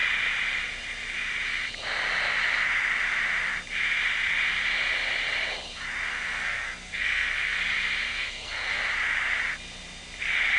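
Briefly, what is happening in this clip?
Steady hiss and hum in the cockpit of a taxiing F-15.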